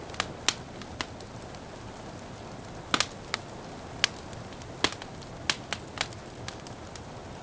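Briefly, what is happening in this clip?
Crackling log fire.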